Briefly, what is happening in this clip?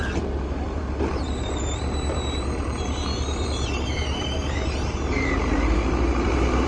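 Diesel engines of a JCB Loadall telehandler and a tractor running steadily.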